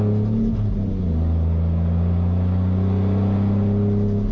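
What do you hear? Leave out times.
A Toyota 1JZ straight-six engine swapped into a Nissan 240SX, heard from inside the cabin under acceleration.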